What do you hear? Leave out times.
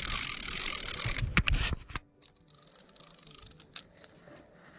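Spinning fishing reel being cranked to bring in a bluegill.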